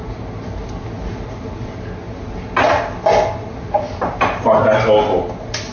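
Bowls and cutlery clinking and knocking on a kitchen counter as they are handled, with sharp knocks about three seconds in and a click near the end. Short wordless voice sounds come in the second half.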